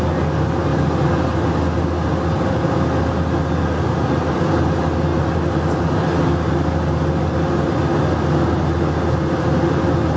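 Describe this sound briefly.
Steady in-cabin noise of an Airbus A220-300 on approach: the drone of its Pratt & Whitney geared turbofan engines and the airflow.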